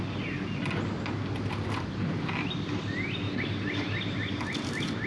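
A few light metal clicks as a small axle key is fitted to a riding mower's rear axle shaft, with a bird singing a run of about ten quick upward-sweeping chirps in the middle, over a faint steady low hum.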